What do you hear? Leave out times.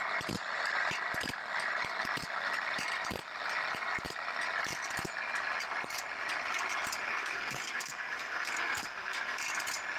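Bandsaw blade sharpening machine running, its abrasive wheel grinding the teeth of the blade with a steady grinding noise. Frequent sharp clicks and knocks come from the mechanism as it steps the blade along tooth by tooth.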